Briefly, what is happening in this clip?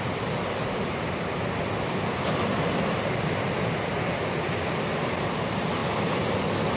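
Sea surf breaking and washing against a rocky shore: a continuous rushing noise that swells and eases gently.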